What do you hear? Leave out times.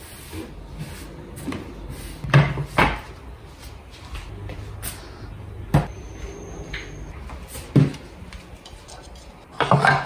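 Kitchenware being handled: a few scattered knocks and clicks.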